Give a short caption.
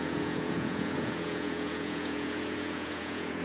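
A small boat's motor running steadily under way, its even hum carried over the rush of water and wind.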